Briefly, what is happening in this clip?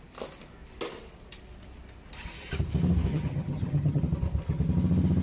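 A few knocks and clicks.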